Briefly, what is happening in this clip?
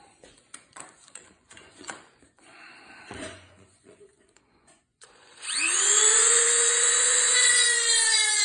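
Dremel rotary tool with a small cutoff wheel cutting a screwdriver slot into a steel bolt snapped off inside a nut.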